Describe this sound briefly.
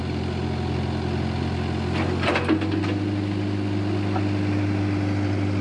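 Case backhoe loader's diesel engine running steadily, its note stepping up and down several times as the backhoe hydraulics take load.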